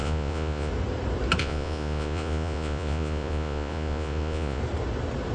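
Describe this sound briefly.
Small, sparse clicks of a screwdriver turning screws in a cassette deck's metal chassis.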